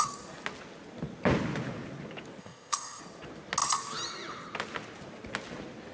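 Épée blades beating and clashing: a series of sharp metallic clanks, several ringing briefly after the hit, with a heavier thud about one and a half seconds in, like a foot stamping on the piste. The loudest clash comes near four seconds in and rings on for a moment.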